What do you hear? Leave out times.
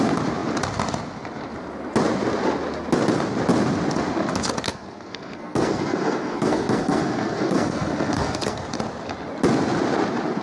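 Aerial firework shells bursting: sharp bangs one after another, some single and some in quick clusters of three or four, each trailing off in an echo.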